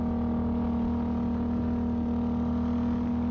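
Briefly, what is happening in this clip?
ATV engine running steadily at a constant engine speed.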